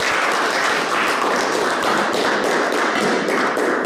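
Audience applauding: many hands clapping in a dense, even patter, louder than the talk before it, that dies away right at the end.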